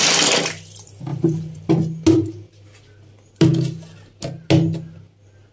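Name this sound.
water tap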